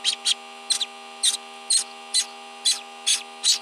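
Hatching duckling peeping: short high-pitched peeps repeating about two or three times a second, over a steady electrical hum.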